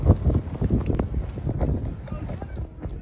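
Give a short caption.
Wind buffeting an iPhone's microphone: a steady low rumble broken by many irregular crackling knocks.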